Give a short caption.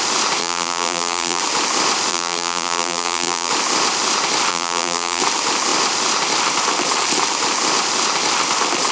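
Fine sand trickling through the neck of a glass hourglass: a steady, even hiss that never lets up.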